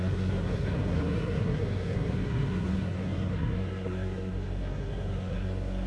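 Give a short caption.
The diesel engine of a Volvo ECR88 Plus excavator idling steadily, with an even low hum that holds its pitch.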